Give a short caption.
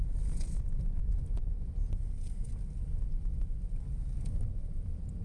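Steady low rumble of a car driving over a packed-snow road, heard from inside the cabin.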